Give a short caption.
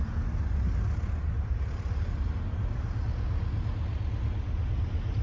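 Distant PKP SM42 diesel locomotive's engine running under load as it approaches up a grade: a steady low rumble.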